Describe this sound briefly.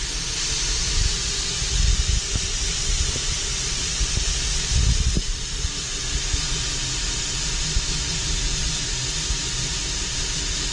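Electric-motor belt grinder running with its abrasive belt hissing steadily over a faint motor whine, with occasional low thumps.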